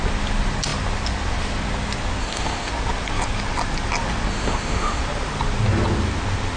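A person chewing a raw carrot stick close to the microphone, with sharp, irregular crunching clicks.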